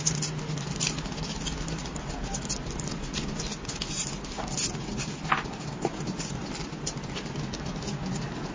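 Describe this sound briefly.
Foam-board 3D puzzle pieces handled and pressed together by hand: faint, irregular small clicks, scrapes and rustles.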